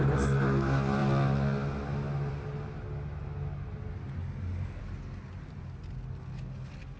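A steady engine hum, loudest at first and fading away over the following few seconds, with a few faint clicks.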